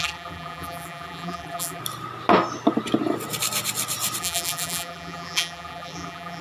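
A sharp knock about two seconds in, then a second and a half of quick, even back-and-forth rubbing strokes as a cotton wad is rubbed over a fingernail to wipe off softened nail polish; small clicks before and after.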